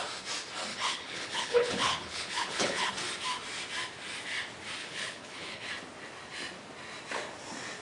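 Scuffling of a staged strangling struggle on a mattress: blankets and clothing rubbing and rustling in a string of short rasping strokes, with a sharp knock right at the start. The strokes thin out toward the end.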